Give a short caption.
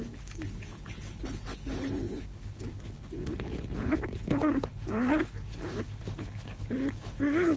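Five-day-old Labrador retriever puppy whimpering and squeaking in a run of short, high calls.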